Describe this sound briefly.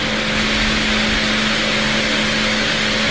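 Steady hum with a constant tone over an even hiss, broken by a few soft low bumps.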